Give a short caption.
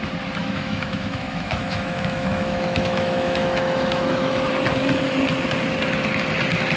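Mini Models S set double-deck model electric train running on the layout track: a steady motor hum, growing louder as it nears.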